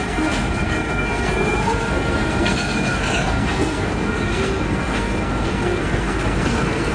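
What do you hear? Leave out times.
BNSF local freight train's cars rolling through a road crossing, wheels clattering over the rail joints. The crossing's warning bell rings steadily on top, heard as a set of clear high tones.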